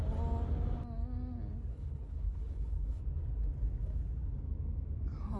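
Steady low road and engine rumble of a moving car, heard from inside the cabin, with a short voice-like sound about half a second in and again near the end.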